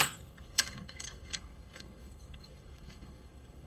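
A small steel hex key set down on a wooden table: one sharp metallic clink with a brief high ring, followed by a few fainter ticks in the next second and a half.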